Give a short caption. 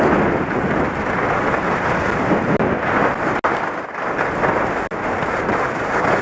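Skis sliding and scraping over packed snow during a downhill run, with wind rushing over the helmet-mounted microphone as a rough, uneven noise.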